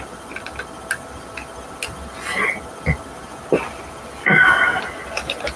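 Scattered small clicks, taps and rustles of eyeglasses and their cases and packaging being handled, with one louder clatter about four seconds in.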